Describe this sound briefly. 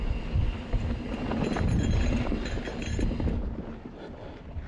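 Trek Roscoe 8 mountain bike riding over a rough dirt trail: a steady rumble of tyres on dirt, with the chain and frame clattering and clinking over bumps.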